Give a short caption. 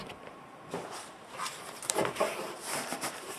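Foam-backed headliner fabric being handled and pressed into a fiberglass targa top panel for a pre-fit: irregular rustling and scraping strokes.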